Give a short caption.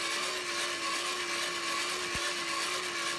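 Hand-cranked Buffalo Forge blower whirring at speed, a steady whine over rushing air that wavers slightly in pitch in an even rhythm, forcing air up through the charcoal.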